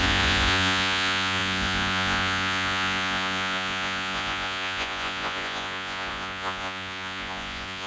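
A small hatchback car driving off over wet asphalt in the rain: its engine is loud and close for about a second, then fades as it pulls away, leaving the hiss of tyres on the wet road and rain pattering with small scattered drips, which die away near the end.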